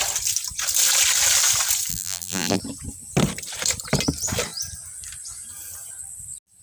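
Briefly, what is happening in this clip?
Hand water pump being worked.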